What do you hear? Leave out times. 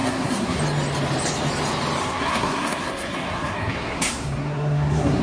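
City transit bus engines running as the buses pull away, with a few short, sharp air-brake hisses.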